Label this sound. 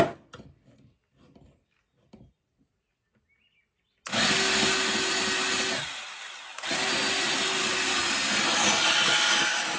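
band saw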